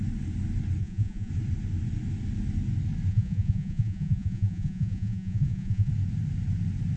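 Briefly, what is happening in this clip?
John Deere S670 combine's diesel engine and threshing machinery running steadily under load while harvesting corn, heard from inside the cab as an even low drone.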